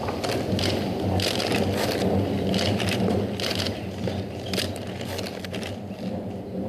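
A quick, irregular series of sharp clicks and rustles, thickest in the first five seconds, over a steady low hum and a dull background rumble.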